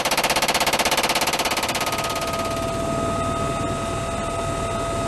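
Helicopter door-mounted machine gun firing a long, rapid, even burst that fades away after about three seconds, after which a steady high whine is left.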